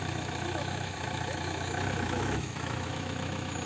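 Mahindra off-road jeep's engine running steadily at low revs, dipping briefly about two and a half seconds in.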